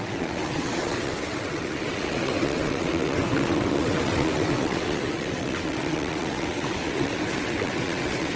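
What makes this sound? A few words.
ocean waves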